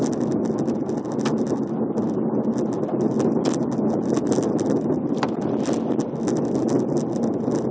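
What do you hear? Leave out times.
Car driving through a road tunnel, heard from inside the cabin: steady road and engine noise, with many irregular sharp ticks and clicks throughout.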